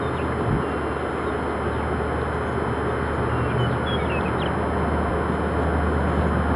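Steady outdoor background hiss with a constant low hum, and a few faint high bird chirps near the start and again about three and a half to four and a half seconds in.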